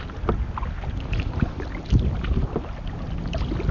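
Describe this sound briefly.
Kayak paddle strokes through lake water.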